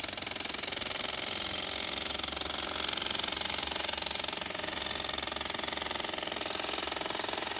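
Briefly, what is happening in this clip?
Several jackhammers hammering at once, chiselling into a concrete slab: a loud, continuous rattle of overlapping blows with no pauses.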